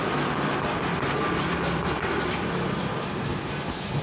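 Chalk writing on a blackboard: a steady scratching of strokes with a few short, sharp taps of the chalk on the board, over a low steady room hum.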